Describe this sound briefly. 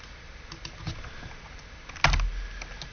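Typing on a computer keyboard: a few bursts of rapid keystrokes.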